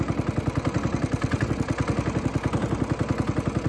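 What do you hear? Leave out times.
A small boat's engine running steadily at an even speed, with a fast, even pulse, pushing the boat along for trolling.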